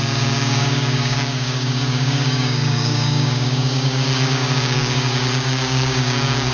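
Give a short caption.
Hexacopter drone's motors and propellers humming steadily as it flies, the pitch shifting slightly now and then as it manoeuvres.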